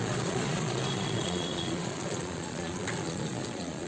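Gulgule (sweet wheat-flour dough balls) deep-frying in a large kadhai of hot oil, with a steady hiss of oil sizzling.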